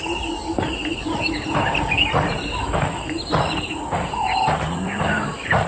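Outdoor bush ambience: a steady high-pitched insect drone, insects trilling in short pulsing runs, and scattered bird calls, with soft footsteps on sandy ground and a sharp click about half a second in.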